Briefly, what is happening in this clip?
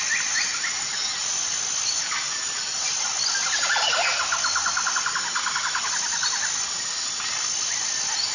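Forest ambience: small birds singing rapid trills of repeated notes several times, with a gliding whistle early on, over a steady high insect drone with an even pulse.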